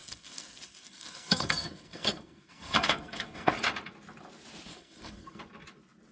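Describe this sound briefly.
A clear plastic parts bag crinkling as hands rummage through small loose door hardware, with a few sharp light clicks.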